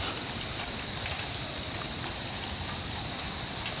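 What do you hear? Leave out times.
Steady insect chorus, a high, even drone with two sustained pitches.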